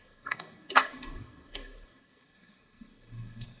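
A few faint, short clicks of a computer mouse button, the loudest about a second in.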